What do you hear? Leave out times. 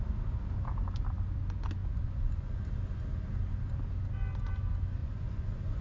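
2009 Porsche Panamera Turbo's 4.8-litre V8 running with a steady low rumble.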